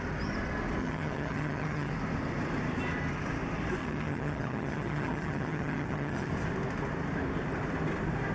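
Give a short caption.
Inside a Huanghai DD6181S03 city bus under way: a steady drone of the engine and drivetrain mixed with road and traffic noise.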